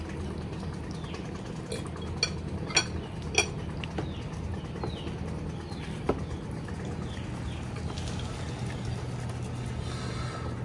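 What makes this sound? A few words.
bird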